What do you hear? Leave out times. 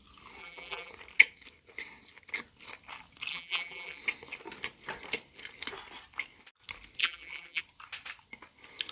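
Close-miked biting and chewing of pan-fried potato and zucchini pancakes, moist and crackly with crisp edges.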